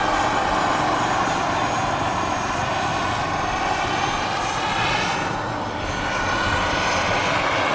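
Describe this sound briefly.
Large radio-controlled scale Bell helicopters flying in formation: a steady high whine of their drive and rotors, drifting slowly in pitch as they move.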